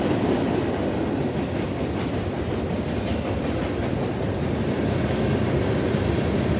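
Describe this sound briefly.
Freight train cars rolling past: a steady noise of steel wheels running on the rails.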